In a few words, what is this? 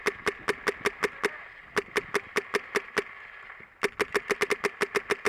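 paintball marker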